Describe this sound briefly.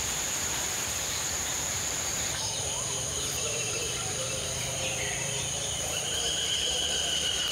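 Outdoor ambience carried by a steady, high-pitched insect drone over a background hiss.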